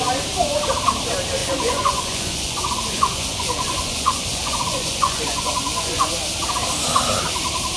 富陽自然生態公園, Taipei City, Taiwan - in the Park
Many elderly people doing exercise in the park, Bird calls, Cicadas cry
Zoom H2n MS+XY